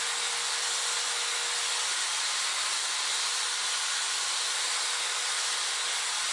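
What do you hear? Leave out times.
Electric power tool running steadily with a dense, hissing whir.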